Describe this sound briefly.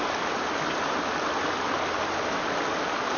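Gentle stream water flowing and babbling steadily.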